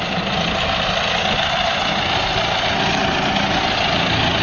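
John Deere 5080R tractor's diesel engine running steadily, getting slowly a little louder.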